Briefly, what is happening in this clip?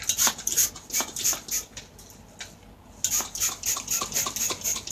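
A long latex modelling balloon being pumped up with a hand pump and handled, giving bursts of rapid squeaky rubbing and air noise.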